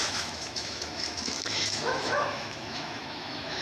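A dog barking faintly, with one short call about two seconds in, over low background hum. A single sharp click comes just before it.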